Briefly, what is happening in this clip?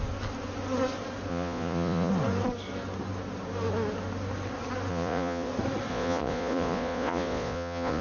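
A honeybee colony buzzing, a steady hum from many bees, with a few sharp knocks and clicks scattered through it.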